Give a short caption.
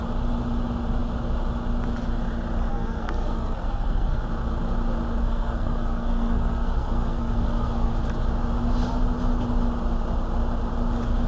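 Mercedes-Benz Citaro C2 city bus idling while stationary: a steady engine rumble with a constant hum over it.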